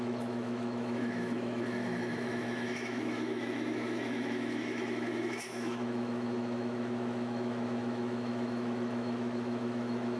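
A PM1236T metal lathe running steadily with a low hum, while a drill bit in the tailstock cuts into a spinning titanium round bar. A higher scraping tone from the cut comes in about a second in and fades just before the middle, with a brief dip in the sound there.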